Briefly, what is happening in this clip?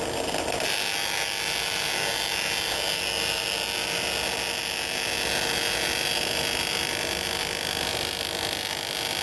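Thermal stencil machine.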